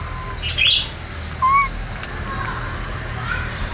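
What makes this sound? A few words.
bird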